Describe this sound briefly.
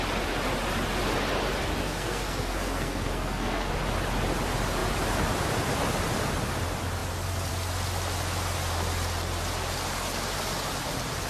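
Water pouring and splashing as an excavator bucket scoops gravel out of a river and lifts it, with water streaming from the bucket back into the river.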